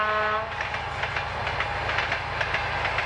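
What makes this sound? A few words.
diesel train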